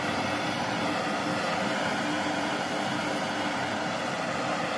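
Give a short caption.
Wigam Spitfire hand torch burning MAPP-type gas with a steady, even roaring hiss from its blue flame.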